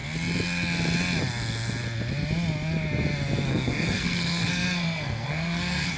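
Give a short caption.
Stihl MS 661 C two-stroke chainsaw with a 60 cm bar cutting into a large tree at full throttle, its pitch dipping and recovering again and again as the chain loads in the wood.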